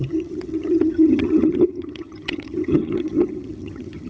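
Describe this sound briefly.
Muffled underwater sound from a submerged camera: water sloshing and gurgling in uneven swells, louder in several stretches, with many scattered sharp clicks.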